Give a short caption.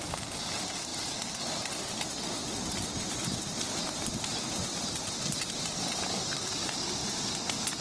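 A large bonfire of wooden furniture and scrap burning: a steady hiss of flame with frequent sharp crackles and pops throughout.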